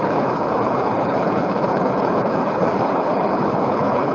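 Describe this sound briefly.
Steady road and engine noise of a car cruising at motorway speed, heard from inside the cabin.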